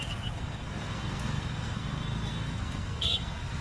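Busy road traffic at a level crossing: motorcycles and scooters running and passing in a steady low rumble. Short, high horn toots sound right at the start and again about three seconds in.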